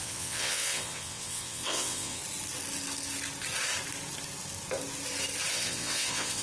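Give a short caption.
A metal spatula scraping and tapping on a hot tawa as a rice-flour patisapta is slowly folded over.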